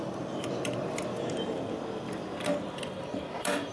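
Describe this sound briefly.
Sharp metallic clicks and clinks of a spring puller and a steel side-stand spring being hooked onto a motorcycle kickstand, scattered through.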